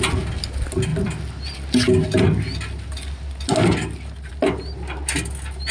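Cut pine logs knocking and scraping against each other and the trailer as they are shoved into place, with a hard wooden knock about three and a half seconds in and another a second later. Short bird chirps sound now and then.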